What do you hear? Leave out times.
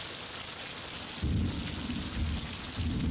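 Heavy rain pouring steadily in a severe thunderstorm.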